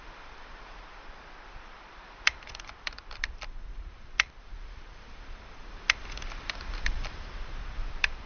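Keys being typed one at a time: about fifteen sharp, unevenly spaced keystroke clicks starting about two and a half seconds in, over a steady hiss and low hum.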